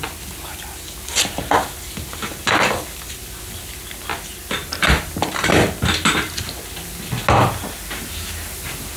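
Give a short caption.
About ten sharp wooden knocks and clacks at uneven intervals at a station ticket counter, with the short echo of a small room.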